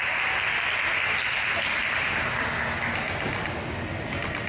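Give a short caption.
Spectators applauding and cheering for a gymnast.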